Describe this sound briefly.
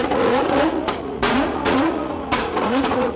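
Nissan GT-R R35's twin-turbo V6 through a straight-piped Armytrix exhaust, revved over and over while standing, with rapid crackles and pops as each rev falls away.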